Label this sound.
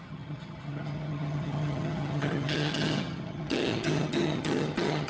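hammer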